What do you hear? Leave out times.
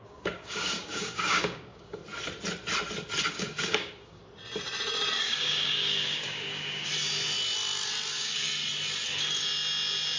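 Wood being rubbed by hand in short repeated strokes.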